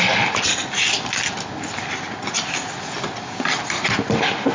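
Thick cardboard pages and flaps of a board book being handled and turned over, a run of short scrapes and rustles with a soft knock near the end.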